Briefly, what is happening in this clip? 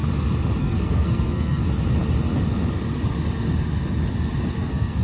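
Kubota M6040 SU tractor's diesel engine running steadily as it drives a rear rotary tiller through flooded paddy mud.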